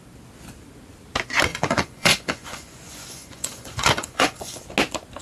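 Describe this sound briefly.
Plastic DVD case being handled, with discs pressed back onto their centre hubs and the case shut. About five sharp plastic clicks, with softer scraping and rattling between them.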